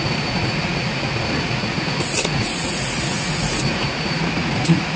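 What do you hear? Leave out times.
Automated lithium-ion pouch cell assembly machine running.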